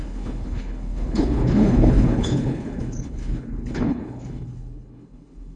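Passenger lift's automatic sliding doors running, a rumble that swells about one and a half seconds in and ends in a knock about three and a half seconds in.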